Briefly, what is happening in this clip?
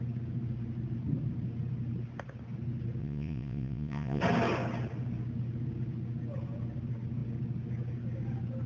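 Steady low electrical hum from a machine in the room.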